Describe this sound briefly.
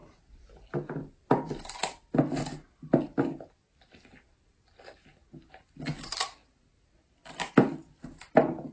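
German Shepherd dog chewing and crunching food in irregular bursts of crunches and mouth sounds.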